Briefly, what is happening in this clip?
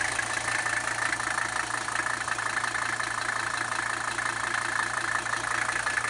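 1983 Mercedes 300SD's five-cylinder turbodiesel idling cold, with a steady diesel clatter. It is loud at the open engine bay.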